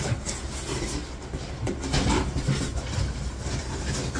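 Packing material being pulled out of a cardboard box and handled: scattered soft rustles and clicks, with one sharp knock a little after two seconds in.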